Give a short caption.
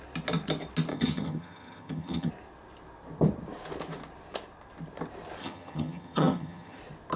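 Spanner clicking and knocking on the steel Whitworth nuts of a steam engine's connecting rod big end as they are done up: irregular metallic clicks and clinks with a few sharper knocks.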